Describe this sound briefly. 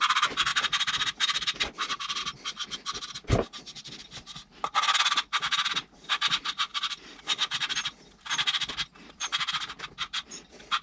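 A valve being lapped into its seat in a Nissan Z24 cylinder head: repeated gritty scratching as the valve is twisted back and forth against the seat with abrasive lapping compound, in short strokes with brief pauses.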